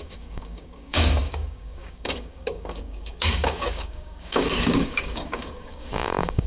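Hard objects knocking and clattering at irregular intervals, about five sharp knocks in all, with a brief scraping rustle about six seconds in.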